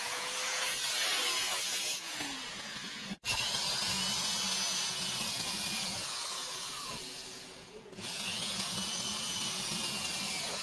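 Corded electric drill running and drilling into the steel sheet metal of a car's rear quarter panel seam. It eases off briefly about two-thirds of the way through, then runs again.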